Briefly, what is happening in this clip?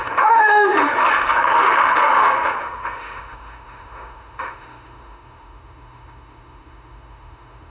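Indistinct, muffled voices with no clear words, heard through a narrow-band old film soundtrack.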